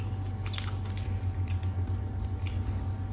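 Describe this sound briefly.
Close-miked chewing of a mouthful of papaya salad and raw vegetables, with short wet crunches and crisp bites scattered through, over a steady low hum.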